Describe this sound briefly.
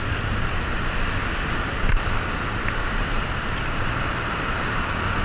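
Wind rumbling on a helmet-mounted camera's microphone during a bike ride, over the steady hiss of traffic on the road alongside.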